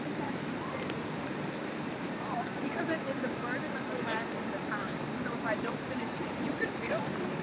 New York, City Hall Park, endless conversation.